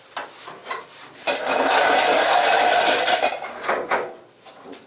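Metal clattering and scraping as the prop rod is pulled free and the Fox-body Mustang's hood is lowered shut. The clatter starts about one and a half seconds in, lasts about two seconds, and ends in a few sharp clicks.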